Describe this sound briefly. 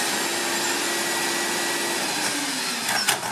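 Volvo WX42 rear-loader garbage truck's diesel engine revving up for its hydraulics, with hydraulic pump whine, as the rear cart tipper dumps a cart and the EZ Pack Goliath packer blade cycles.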